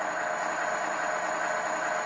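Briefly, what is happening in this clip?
Simulated diesel semi-truck engine idling steadily, played through the RC truck's multi-function control unit speaker box, with a couple of short clicks.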